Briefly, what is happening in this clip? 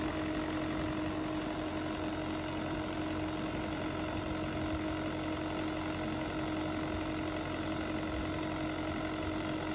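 Bobcat 337 mini excavator's diesel engine idling steadily, heard close up at the open engine bay.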